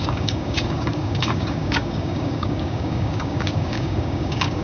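Irregular light clicks and crackles from a person walking up while handling a plastic bag around a food container, over a steady low hum.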